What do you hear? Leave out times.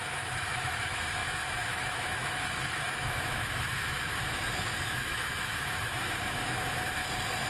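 Loud, steady rush of freefall wind over a helmet-mounted camera.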